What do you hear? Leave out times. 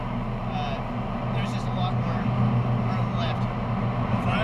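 Steady engine, road and wind drone inside an open-top Honda S2000 cruising on a highway.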